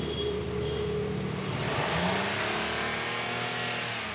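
Suzuki Alto 660's three-cylinder engine running just after start-up, revved up once about two seconds in and dropping back. There is no squeal from the freshly tightened fan belt: the belt noise is cured.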